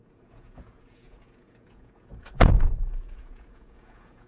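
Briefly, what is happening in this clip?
Two car doors slammed shut, heard from inside the car's cabin.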